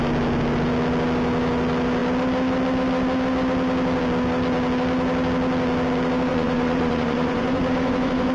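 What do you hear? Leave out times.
An engine running at a steady speed.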